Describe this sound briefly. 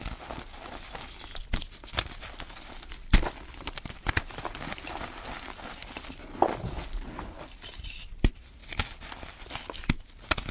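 Coloured gym chalk blocks crumbling and cracking as hands crush, break and rub them: a continuous dry, gritty crumble with frequent irregular sharp snaps as pieces break off.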